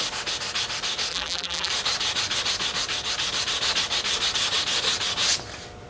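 320-grit sandpaper rubbed by hand across the plastic edge of a model starship saucer in rapid, even back-and-forth strokes, smoothing down a hard glue line at the seam between the saucer halves. The sanding stops about five and a half seconds in.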